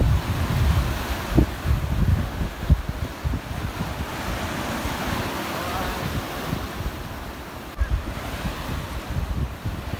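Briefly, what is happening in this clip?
Small waves breaking and washing across a shallow coral reef flat at low tide.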